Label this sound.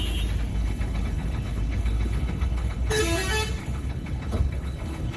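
truck engine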